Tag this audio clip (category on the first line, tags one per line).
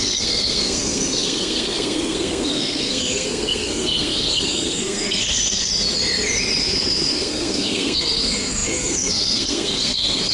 Soundscapes > Nature
alice-holt-forest
nature
Dendrophone
raspberry-pi
sound-installation
data-to-sound
artistic-intervention
natural-soundscape
soundscape
field-recording
weather-data
phenological-recording
modified-soundscape